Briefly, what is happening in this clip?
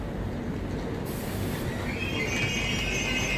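Frecciargento high-speed train rolling slowly along the platform. Its wheels squeal high-pitched in three spells.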